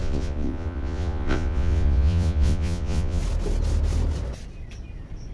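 Long-handled broom brushing and scraping across a woven bamboo ceiling in repeated strokes. The strokes die away about four and a half seconds in.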